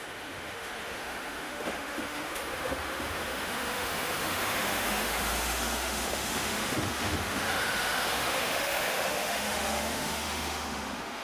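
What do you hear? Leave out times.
Road traffic crossing a level crossing.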